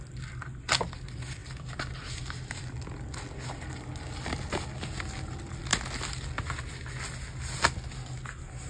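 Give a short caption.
Handling of album packaging and photo cards: soft paper and plastic rustling with a handful of sharp light taps, over a low steady hum.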